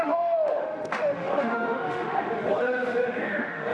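Indistinct talking from several voices in a large hall, with no other sound standing out.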